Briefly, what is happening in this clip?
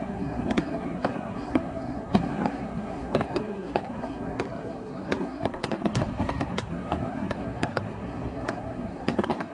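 Fireworks display: aerial shells bursting in a steady, irregular run of bangs over a continuous rumble.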